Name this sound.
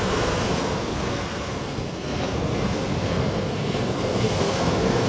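surf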